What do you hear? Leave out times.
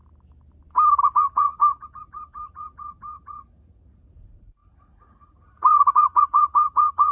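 Zebra dove (local perkutut) singing: runs of rapid, staccato cooing notes, each run starting loud and trailing off softer.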